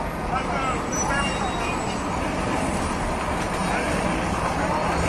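Busy city street ambience: a steady wash of road traffic with people talking in the crowd.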